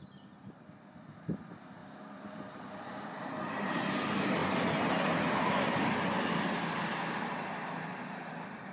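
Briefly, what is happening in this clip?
CrossCountry Voyager diesel multiple unit passing.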